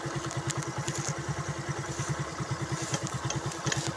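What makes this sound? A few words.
motorcycle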